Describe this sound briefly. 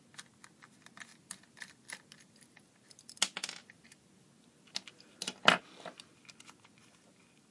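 Small screwdriver prying at a plastic controller box and its lid: scattered light plastic clicks and scrapes.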